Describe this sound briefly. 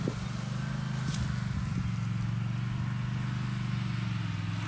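Engine of a Solo by AL-KO T22-110.0 HDH-A V2 ride-on lawn tractor running steadily under load as it mows through long, unmown grass.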